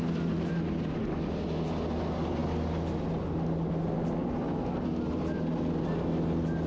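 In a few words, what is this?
motor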